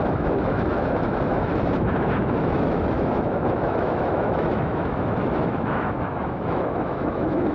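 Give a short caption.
Wind buffeting the microphone of a bicycle-mounted camera while riding.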